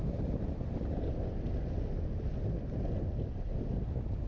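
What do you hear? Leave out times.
Steady, loud wind rush from the airflow buffeting the microphone of a camera mounted on a hang glider in flight, mostly a low rumble.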